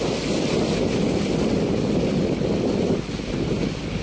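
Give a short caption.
Steady rush of wind on the microphone and water from a boat under way.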